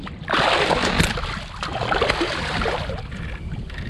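Water splashing hard beside a kayak from a hooked sevengill shark thrashing at the surface. There are two bursts: a loud one starting about half a second in, then a weaker one about a second later.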